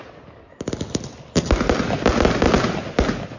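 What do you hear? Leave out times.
A Winda Pulse Pounder 200-gram, 50-shot consumer fireworks cake firing loud reports. The shots come in quick volleys of several sharp bangs.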